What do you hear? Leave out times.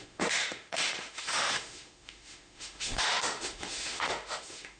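Hockey shots with an Easton EQ40 stick against a poured-concrete basement wall, taken one after another.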